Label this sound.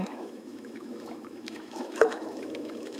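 singing voice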